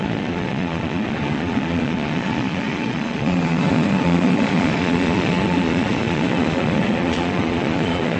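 Passenger train pulling into the platform behind a WAP-7 electric locomotive, with the coaches rolling past at low speed. The wheels rumble steadily on the track, growing louder about three seconds in as the coaches go by close.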